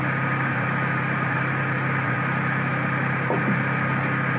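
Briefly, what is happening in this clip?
Steady low background hum with a faint hiss, even in level throughout.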